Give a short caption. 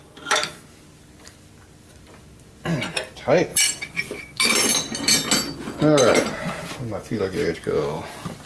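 Steel tools and parts knocking and clinking against a steel angle plate and milling machine table while the plate is re-clamped.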